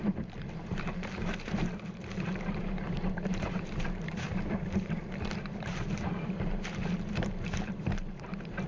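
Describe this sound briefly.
Kiteboard skimming across waves: continuous water rush and spray against the board, with frequent sharp slaps as it hits chop, and wind buffeting the microphone. Heard close up from the board's deck at water level.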